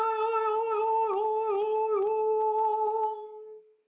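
A woman's voice toning one long held note, steady in pitch apart from three brief dips in the middle, fading out shortly before the end.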